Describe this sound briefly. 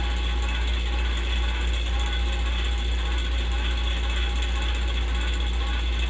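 Film projector running: a steady, rapid mechanical clatter and whir over a constant low hum.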